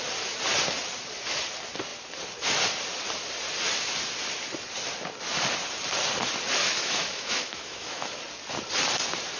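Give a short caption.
Dry dead leaves rustling and crackling as armfuls are carried and dumped onto a stick-frame debris hut, with footsteps in the leaf litter.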